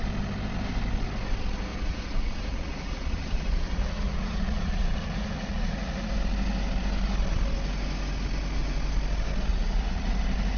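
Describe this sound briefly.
Kirloskar (KOEL) 82.5 kVA silent diesel generator running steadily with a deep hum, under electrical load from a water-bucket load bank.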